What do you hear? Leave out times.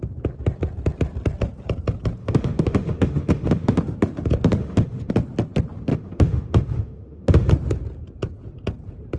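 Aerial fireworks bursting in a rapid, near-continuous string of sharp bangs, deafening.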